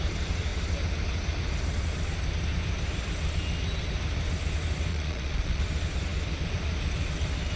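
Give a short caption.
Slow-moving road traffic of trucks and cars: a steady low engine rumble, with a few short horn toots.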